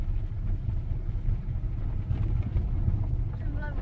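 Steady low engine and road rumble inside the cabin of a Volkswagen car being driven along a rough country road.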